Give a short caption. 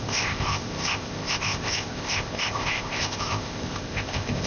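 Soft 7B graphite of a Prismacolor Turquoise pencil scratching on sketchbook paper in small, quick strokes while shading tiny circles.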